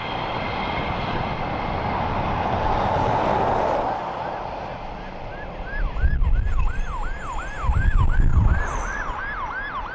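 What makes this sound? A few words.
ambulance siren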